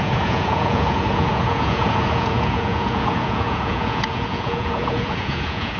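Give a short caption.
Covered freight wagons of an Indian Railways goods train rolling past on ballasted track, the wheels clattering steadily over the rails.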